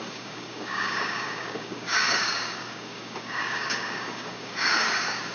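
A woman demonstrating conscious connected breathing, breathing audibly in and out through the mouth. There are two rounds, each a softer rushing breath followed by a louder breath that trails off.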